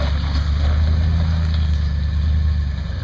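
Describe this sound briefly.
Rock buggy's engine running at low revs as it crawls over rock ledges, the throttle swelling and easing several times.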